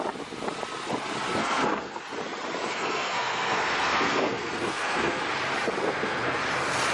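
Wind buffeting the microphone on a moving river boat, over the rush of water and a low, steady engine hum.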